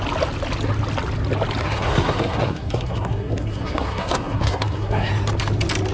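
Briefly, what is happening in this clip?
Steady rush and low rumble of swift river water churning below a dam's gates.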